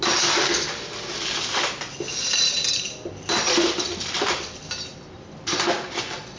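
Crushed ice scooped with a metal ice scoop and poured into a glass, rattling and clinking, about four times with short pauses between scoops.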